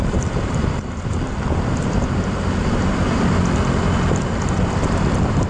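Wind buffeting the microphone while riding along a road, over a steady low rumble of vehicle and road noise.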